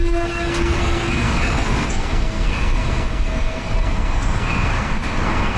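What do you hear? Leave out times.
Loud low rumble of a passing train.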